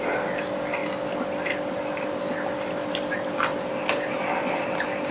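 A person chewing food, with scattered light clicks of a fork against a china plate, over a steady background hum.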